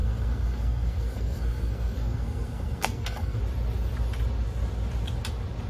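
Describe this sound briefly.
Scattered light clicks and taps of plastic and metal parts as a projector's optic assembly is fitted back into its chassis by hand, about eight spread irregularly, over a steady low hum.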